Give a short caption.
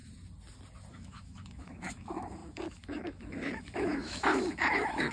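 Puppies growling in play as they tussle over their mother.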